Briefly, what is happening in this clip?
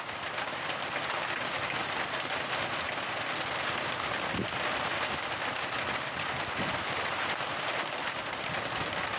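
Steady, loud rushing noise that does not let up, with most of its energy in the upper range and little low rumble.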